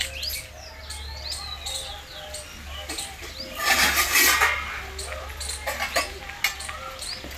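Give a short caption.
Birds chirping and calling in the background, many short rising and falling notes throughout.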